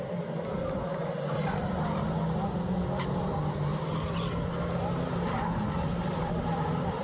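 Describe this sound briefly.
Several 2-litre saloon stock cars racing around the oval, their engines running continuously and overlapping, with revs rising and falling.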